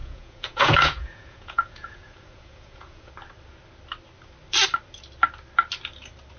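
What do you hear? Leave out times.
Black plastic battery tray of a motorcycle being handled and fitted back over the battery.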